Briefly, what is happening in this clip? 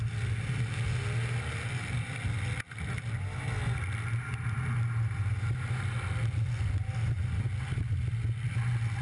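Demolition derby car's engine running loud through short open exhaust stacks sticking up through the hood, heard close from on board. It makes a steady low drone.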